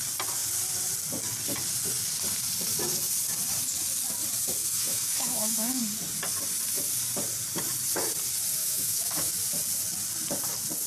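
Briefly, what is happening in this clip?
Whole prawns sizzling on a hot tabletop grill plate: a steady hiss of frying, with scattered sharp clicks of metal tongs against the shells and the grate as the prawns are turned.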